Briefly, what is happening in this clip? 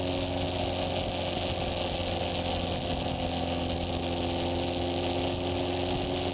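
Motorcycle engine running steadily under wind rush.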